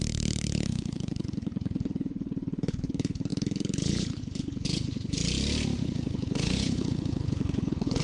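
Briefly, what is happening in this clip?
Mini bike with a Harbor Freight Predator single-cylinder engine and torque converter being ridden, the engine note rising and falling with throttle and swelling and fading as the bike circles nearer and farther away.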